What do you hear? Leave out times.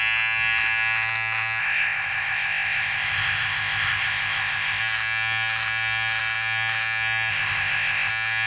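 Rechargeable electric beard trimmer running with a steady buzz as it cuts beard stubble.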